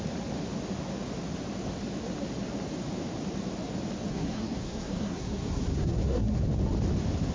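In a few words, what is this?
wind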